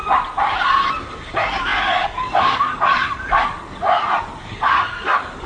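Female western lowland gorillas fighting: a rapid run of short screaming cries, about two a second.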